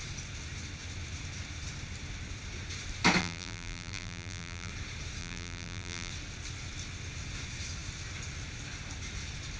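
Steady low rumble and hiss of a fishing boat's fish room, with one sharp knock about three and a half seconds in.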